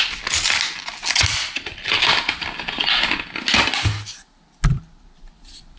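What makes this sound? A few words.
blister pack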